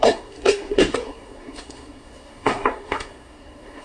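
Clear acrylic stamp block tapped onto an ink pad to ink it. There are a few short, light taps in the first second or so, then another small cluster of taps near three seconds.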